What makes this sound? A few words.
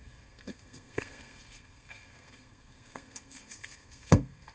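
card wrapper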